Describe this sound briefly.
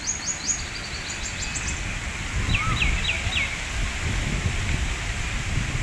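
Wild birds calling outdoors.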